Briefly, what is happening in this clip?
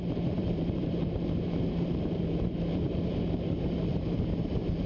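Skeeter WX2000T bass boat under way at a steady speed, its Yamaha F150 four-stroke outboard holding a constant drone under a loud, even rush of wind and water.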